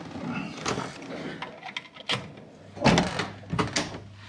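Hotel room door being opened: the lever handle and latch clicking and the door knocking as it is pushed open, a run of sharp clacks with the loudest about two and a half seconds in. A steady low hum sets in near the end.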